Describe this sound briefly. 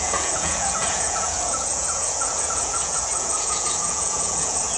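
Steady high-pitched chorus of crickets.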